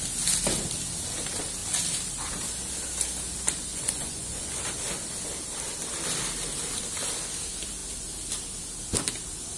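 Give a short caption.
Shredded paper packing rustling and crinkling as hands pull it out of a cardboard box, with scattered sharp crackles and taps against the cardboard, over a steady low hum.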